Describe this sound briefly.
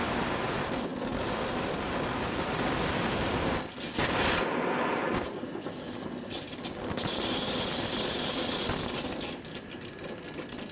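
Oxyacetylene torch flame hissing loudly.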